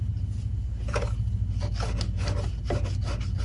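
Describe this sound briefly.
A pipe cleaner rubbing and scraping around the metal bobbin area of a sewing machine as it digs out lint, making an irregular run of short scratchy strokes.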